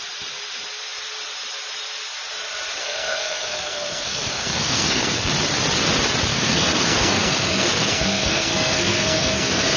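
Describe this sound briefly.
Handheld angle grinder with a cut-off disc cutting through a metal drywall track.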